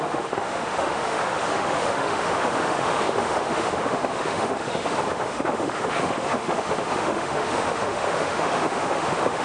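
Wind buffeting the microphone at the bow of a moving wooden longtail boat, with the boat's engine running steadily underneath and water rushing along the hull.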